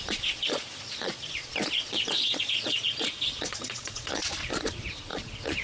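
Animal calls: rapid high chirps mixed with sharp clicks, several a second, coming in irregular bunches.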